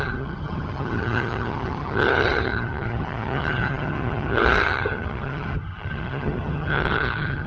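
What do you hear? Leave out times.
A person breathing heavily and evenly.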